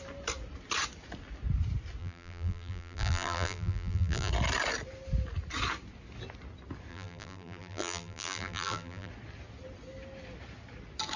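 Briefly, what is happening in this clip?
A steel brick trowel scraping and clinking on a mortar board and along a course of blue engineering bricks as mortar is scooped, spread and cut off. It comes in short separate bursts of scraping, with occasional sharp taps.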